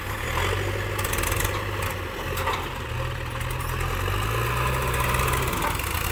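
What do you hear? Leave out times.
JCB 3DX backhoe loader's diesel engine running and revving up and down under load as it scoops and loads soil, with a few knocks of the bucket and soil.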